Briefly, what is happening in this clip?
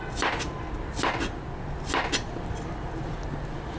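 Large kitchen knife slicing cucumber on a cutting board.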